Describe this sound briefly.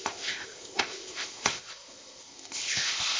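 Minced garlic sizzling in oil in a nonstick frying pan, stirred with a wooden spatula that knocks and scrapes against the pan now and then. Late on, marinated chicken is tipped into the hot pan and the sizzle suddenly becomes much louder and denser.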